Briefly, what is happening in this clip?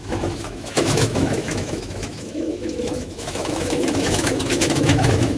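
A loft full of domestic pigeons cooing together, with a few short flutters and knocks as birds are caught by hand.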